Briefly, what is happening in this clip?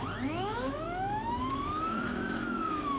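Stepper motor of a DIY camera slider driving the camera carriage on a fast run along its rails.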